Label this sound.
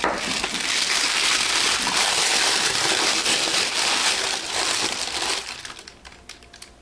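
tissue paper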